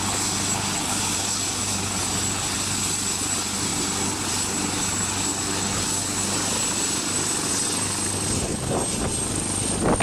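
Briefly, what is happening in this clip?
Helicopter running on the ground before takeoff: a steady, high turbine whine over a low hum.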